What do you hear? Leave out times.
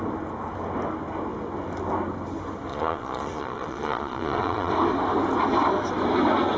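Twin General Electric J85 turbojets of a Messerschmitt Me 262 replica flying overhead.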